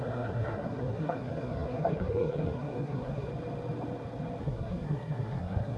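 Inside a light-rail car in motion: a steady low rumble of the wheels on the track with a motor whine sliding slowly down in pitch as the train slows, and a few short clicks along the way.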